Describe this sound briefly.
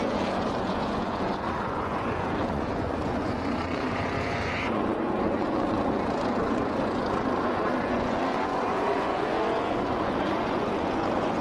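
NASCAR Modified race cars' V8 engines running at racing speed. A steady, loud drone from the pack, with engine notes rising and falling as cars go by.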